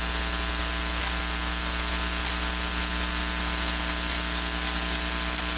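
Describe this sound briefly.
Steady electrical mains hum, a low buzz with a stack of overtones, with a few faint scattered clicks.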